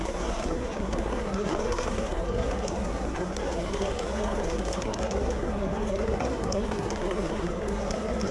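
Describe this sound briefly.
A vehicle cruising steadily on an unpaved road: a constant low engine drone under a continuous wash of tyre and road noise, with faint scattered ticks.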